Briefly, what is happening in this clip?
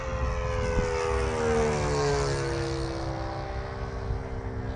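Saito FA-125 four-stroke glow engine of a large model P-40 warplane flying past overhead.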